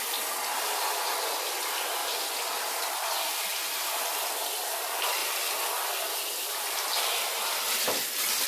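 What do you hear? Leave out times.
Handheld shower head spraying a steady stream of water onto a wet cat and into a bathtub.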